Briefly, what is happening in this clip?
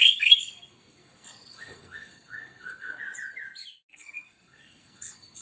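Ruby-throated bulbul (kutilang emas) singing: a loud, fast run of about ten notes falling slightly in pitch.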